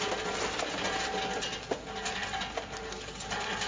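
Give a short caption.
Solid tube ice from a tube ice machine's outlet clattering as it drops into a bin, a dense, irregular rattle of many small knocks. Under it the machine runs with a steady hum.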